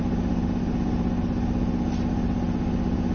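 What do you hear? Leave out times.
Interior sound of a BKM 333 trolleybus under way: a steady electrical hum over road and body noise.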